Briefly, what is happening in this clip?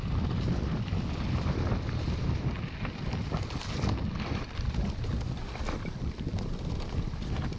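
Wind buffeting the microphone of a camera riding along on a Haibike mountain bike going fast downhill on a dirt trail, mixed with tyre rumble and many short rattling knocks as the bike goes over bumps.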